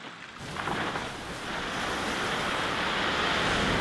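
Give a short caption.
Glacier calving: the ice face of a tidewater glacier breaks off and falls into the sea.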